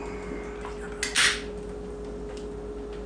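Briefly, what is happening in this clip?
Aluminium energy-drink can being handled and cracked open: several sharp metallic clicks and short hisses.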